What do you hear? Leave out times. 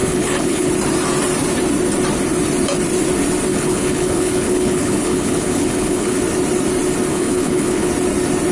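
Diced chicken sizzling steadily in oil in a nonstick frying pan.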